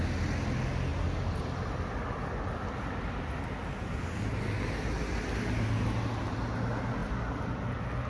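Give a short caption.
Road traffic on a town street: cars passing now and then, their noise swelling and fading over a steady low rumble.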